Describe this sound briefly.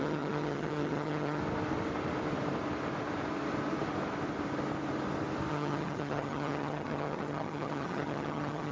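Three Evinrude 300 two-stroke outboard motors running steadily at speed under heavy load, towing a long line of water skiers. A steady drone with wind rush on the microphone over it.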